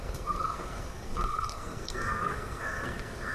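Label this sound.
bird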